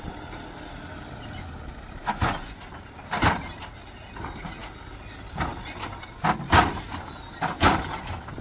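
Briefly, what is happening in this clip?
Diesel tractor running while its tipping trolley dumps soil, with a series of sharp knocks.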